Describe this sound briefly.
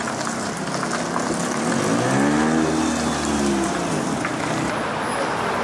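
City street traffic.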